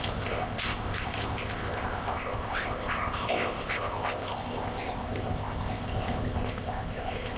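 Cane Corso puppies playing on grass: scattered scuffs and thuds of paws, with one short, loud dog cry about three and a half seconds in.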